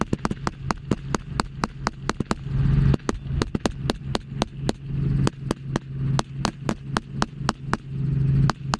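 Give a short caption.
Rapid rifle fire from an open helicopter cabin.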